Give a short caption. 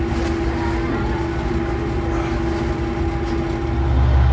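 KiHa 120 single-car diesel railcar standing at a station with its engine idling. A steady low hum with a faint constant whine is heard first.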